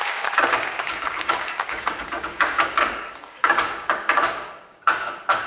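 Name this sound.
applause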